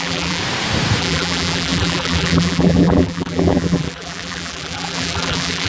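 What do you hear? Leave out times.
Heavy rain in strong gusting wind: a steady loud hiss.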